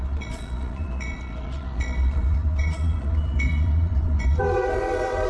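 Union Pacific freight locomotives passing close with a deep engine rumble while the locomotive bell rings about twice a second. About four and a half seconds in, the multi-note air horn sounds one long blast.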